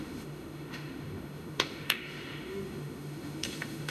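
Two sharp clicks of a snooker shot about a third of a second apart: the cue tip striking the cue ball, then the cue ball hitting the object ball. A few fainter ball clicks follow near the end.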